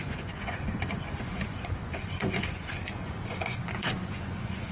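Sharp plastic clicks and snaps as the grille's plastic push-pin retainers on a 2016 Toyota Tacoma are pried loose, two loud ones about two and three and a half seconds in and a smaller one near the end.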